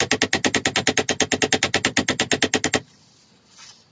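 Rapid, even ratchet clicking, about ten clicks a second, from the pawls of a Sturmey-Archer AG 3-speed hub as an internal part is turned by hand on its axle. The clicking stops abruptly about three seconds in, followed by one faint tick near the end.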